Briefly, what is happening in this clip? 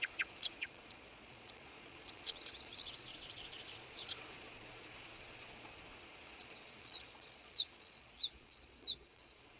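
Songbirds singing in woodland.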